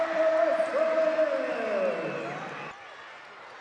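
A long, drawn-out "yeah" held for about two seconds, sliding down in pitch at the end, over arena crowd noise after a made basket. The crowd noise then settles to a lower murmur for the last second.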